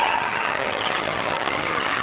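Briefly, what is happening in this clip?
Shouted voices ringing in a large sports hall during a badminton doubles match.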